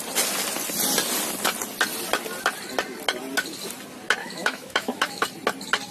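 Two fired clay bricks knocked against each other again and again, sharp clinks about three a second that begin about a second in, each with a short ring. Before the knocking there is quieter scraping of bricks being handled.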